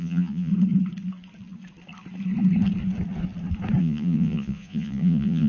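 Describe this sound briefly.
Underwater sound through a submerged camera. A few splashes as it goes under.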